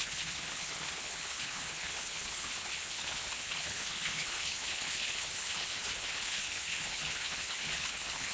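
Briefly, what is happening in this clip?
Heavy rain falling steadily, a continuous hiss with now and then a faint tick of drops striking close by.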